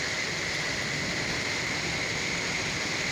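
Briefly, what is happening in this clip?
Torrential rain pouring down, a dense, steady hiss.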